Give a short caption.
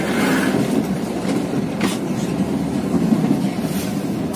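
Passenger train carriage rolling along the track, heard from inside the car: a steady low rumble with irregular sharp clacks of the wheels over the rail joints.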